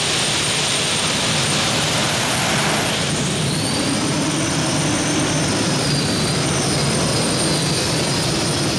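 Isotov TV3-117 helicopter turboshaft engines of a modified pulling tractor, running with a loud steady turbine roar. About three seconds in, a high whine rises over it as the turbines are opened up and the tractor pulls away with the sled.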